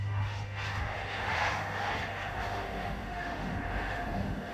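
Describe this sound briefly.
Single-engine light aircraft taking off at full power: a steady engine and propeller drone, loud as it lifts off and fading as it climbs away.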